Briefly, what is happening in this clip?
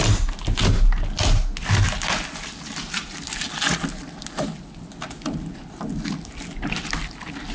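Hands kneading and squeezing a large glittery teal and purple slime, giving a rapid run of small wet pops and crackles.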